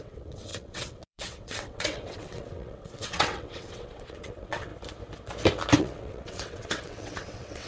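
Tarot deck being shuffled by hand: faint rustling and soft clicks of card edges slipping against each other, with a few sharper snaps about five and a half seconds in.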